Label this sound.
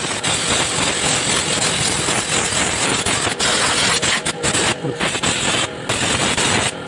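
spray can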